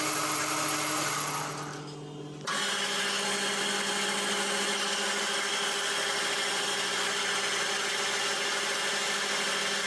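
Metal lathe running, a steady motor and spindle hum with a hiss of cutting, while the sharp inner edge of a freshly cut barrel-liner tube is chamfered. The sound dies away about two seconds in and comes back abruptly with a click a moment later.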